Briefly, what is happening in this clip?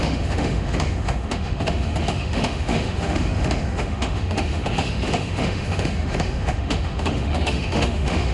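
Freight train of open-top hopper cars rolling past, steel wheels rumbling and clicking over the rail joints.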